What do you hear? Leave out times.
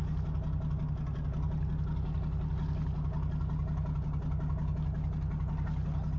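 Charter boat's engine running steadily, a loud low hum with an even pitch.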